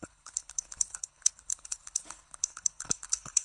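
Metal spoon stirring milk in a drinking glass, clinking rapidly against the glass several times a second as colostrum powder is stirred into water.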